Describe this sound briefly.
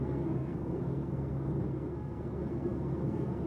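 Mitsubishi Fuso PA-MK25FJ route bus under way, heard from inside the cabin: a steady diesel engine drone with road rumble.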